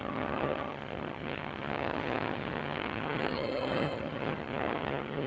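Wind buffeting the microphone on a boat under way at sea, over the rush of water and the boat's steady running noise. A thin steady whine comes and goes, shifting pitch slightly a few times.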